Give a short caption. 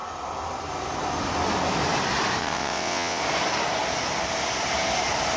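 Mark 3 passenger train passing through the station non-stop at speed.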